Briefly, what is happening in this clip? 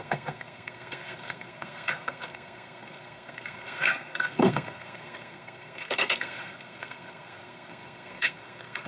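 Scattered metal clicks, clinks and knocks of a PC power supply being taken apart by hand with a screwdriver: tool, screws and sheet-metal case knocking together.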